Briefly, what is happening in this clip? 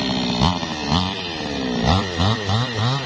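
New West 628 two-stroke chainsaw crosscutting a log.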